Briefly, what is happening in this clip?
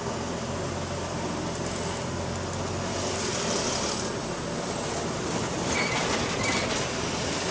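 Interior noise of a Wright-bodied Volvo double-decker bus: the diesel engine's steady low drone and running noise.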